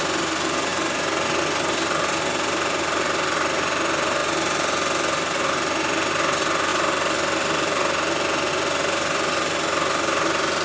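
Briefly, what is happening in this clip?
Home-movie film projector running, a steady mechanical whir and rattle of the film transport that does not change.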